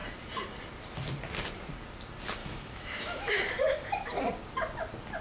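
A person giggling: a run of short laughs starting about two and a half seconds in and lasting about two seconds.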